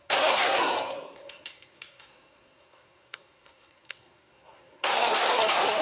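Pistol shots on an indoor range, each with a long echo off the walls: a shot about two-thirds of half a second in, a few light clicks in the lull, then a rapid string of shots starting about five seconds in.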